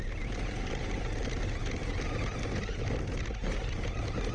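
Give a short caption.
Traxxas Stampede RC monster truck driving fast over gravel, heard from a camera mounted on the truck: a loud, steady rush of tyres on stones and drive noise.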